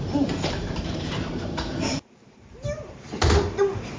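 Low room noise with faint voice sounds, cut by a moment of dead silence about two seconds in, then a few short thumps near the end.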